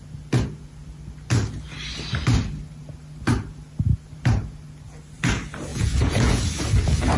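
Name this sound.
knocking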